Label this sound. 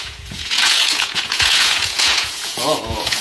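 wrapping paper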